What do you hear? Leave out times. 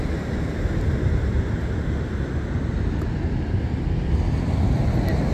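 Steady rush of ocean surf and wind, with wind buffeting the microphone.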